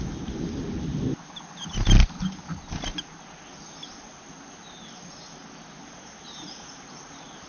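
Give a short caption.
Outdoor pond ambience: a steady high hiss with short bird chirps, broken by several sudden low thumps and splashes.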